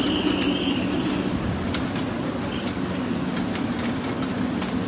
vent fort dans le port de plaisance de saint pierre